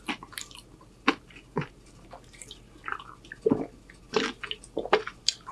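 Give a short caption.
Close-miked mouth sounds of eating: wet chewing clicks and smacks.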